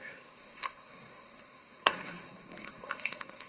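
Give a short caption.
Wooden spoon stirring thick pork and beans in an enamelled Dutch oven.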